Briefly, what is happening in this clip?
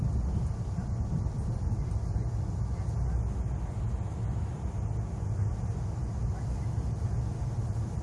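ITX-Saemaeul electric multiple-unit train running at speed, heard from inside the passenger car as a steady low rumble.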